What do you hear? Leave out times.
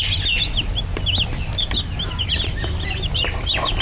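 A group of baby chicks peeping.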